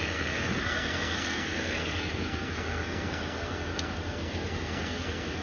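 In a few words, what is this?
chainsaw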